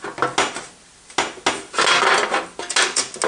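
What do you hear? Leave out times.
Folded aluminium sheet fan shroud being handled and pushed down over an alloy radiator core.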